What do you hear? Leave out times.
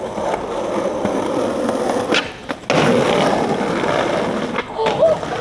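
Skateboard wheels rolling on pavement.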